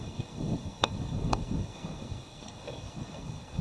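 Two sharp clacks of a croquet mallet and balls, about half a second apart, the first the louder, over low wind rumble on the microphone.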